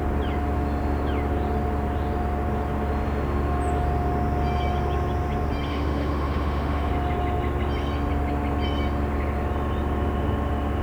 Soundscapes > Other
A Spring Day With Machinery and Birds In A Residential Neighborhood-002
This is part 2 of a 3 part field recording taken one spring day in a neighborhood. There was lots of machinery and birds. The first part feature heavy machinery. This second part features birds, a dog barking and chainsaw.